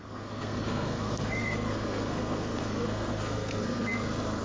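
Steady electric hum of a narrow-gauge electric train standing at a station platform, its on-board equipment running, fading in at the start. A few faint ticks and two brief high-pitched tones sound over it.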